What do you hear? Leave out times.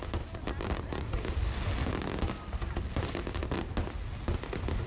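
Aerial fireworks shells bursting in a rapid barrage.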